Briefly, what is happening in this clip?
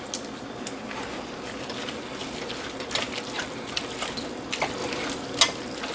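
A silicone spatula stirring shredded chicken and barbecue sauce in a stainless steel pot: a wet, squelching mix over a steady low hiss, with a few sharp knocks and clicks against the pot.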